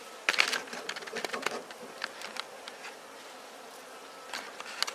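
Honeybees buzzing on the exposed comb of an open-air colony, a faint steady hum. Scattered light clicks and rustles, the strongest about half a second in and again near the end.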